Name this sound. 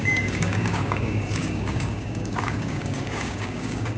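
barcode scanner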